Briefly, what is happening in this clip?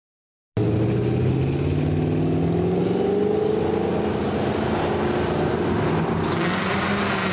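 A car engine revving and accelerating.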